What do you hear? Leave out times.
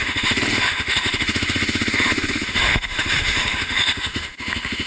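ATV (quad bike) engine being ridden hard over rough dirt.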